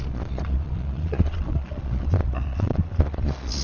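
Metal spoon stirring soft slime in a paper plate, with irregular small clicks and taps as it works the mix, over a low steady rumble; a short hiss near the end.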